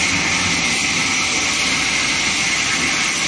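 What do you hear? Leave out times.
Large vertical band sawmill running, its blade cutting through a log slab with a steady, high hiss.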